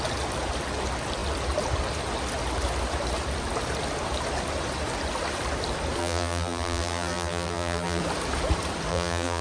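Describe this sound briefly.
Shallow stream running over a stony bed: a steady wash of flowing, rippling water.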